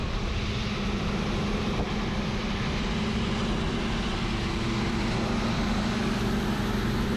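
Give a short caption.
John Deere 9670 combine harvester running steadily under harvest load, a constant mechanical hum.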